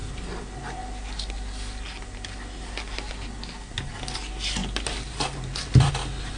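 Handling noise of a plastic clamp meter and its test leads being shifted and set against the bench: rustling and small clicks, with a few sharper knocks in the last two seconds, over a steady low hum.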